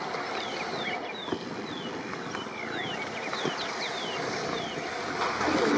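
Outdoor ambience of a crowded hippo pool: a steady wash of noise with a bird's short falling chirps repeated every half second or so. It grows louder with low rumbling sounds about five and a half seconds in.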